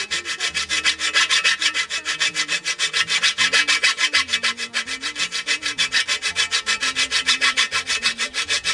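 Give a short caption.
Round chainsaw file rasping back and forth on the steel corner of an Austrian scythe blade in rapid, even strokes, filing off the awkward corner to round it.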